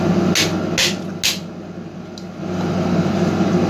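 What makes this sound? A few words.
room hum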